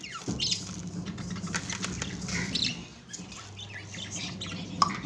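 Lovebirds chirping and squawking in short, high calls. Near the start there is the patter of dry seeds and chickpeas being poured into a plastic feed tray.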